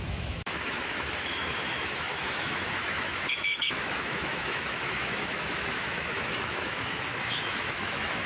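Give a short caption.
Steady rushing noise of rain and water on a flooded city street, with road traffic.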